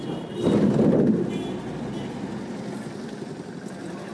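Traffic noise heard from a moving car: steady engine and road noise, with a louder swell lasting under a second about a second in.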